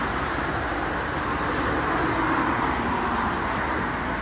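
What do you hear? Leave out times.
Steady motorway traffic noise: the rumble and tyre hiss of cars passing at speed.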